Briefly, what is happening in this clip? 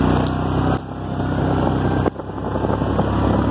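Side-by-side utility vehicle's engine running steadily while driving along a dirt trail.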